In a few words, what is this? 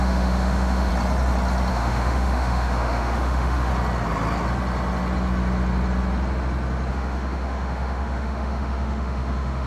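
tractor engine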